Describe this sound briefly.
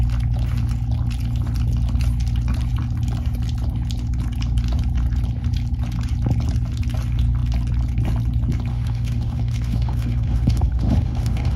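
French bulldog puppies lapping and smacking at wet mash in a stainless steel feeding dish.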